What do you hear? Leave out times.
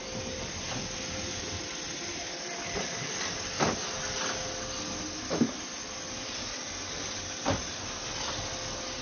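Roomba robot vacuum running: a steady hiss of its motor and brushes with a faint steady tone under it, and a few sharp knocks spread through.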